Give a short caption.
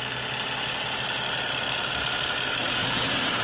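Peterbilt heavy truck's diesel engine idling steadily, heard close at the open engine bay.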